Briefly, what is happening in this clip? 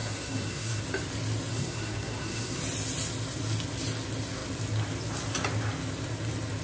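Dried sapsap fish frying in a little oil in a nonstick pan, sizzling steadily. A metal spatula clicks and scrapes against the pan now and then as the fish are turned and pressed. A steady low hum runs underneath.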